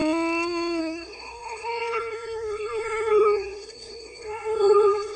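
A puppeteer's voice holding a long wordless note with a slight waver, stepping up in pitch about a second in.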